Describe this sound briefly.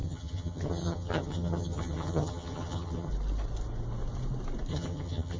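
2003 Subaru Outback heard from inside the cabin while driving a rough dirt trail: a steady deep rumble of tyres and suspension, broken by scattered sharp knocks and scrapes.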